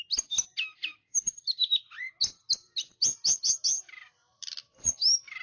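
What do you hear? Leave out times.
Caged tledekan gunung (hill blue flycatcher) singing a long, loud run of quick, varied whistles and trills in close phrases with short pauses.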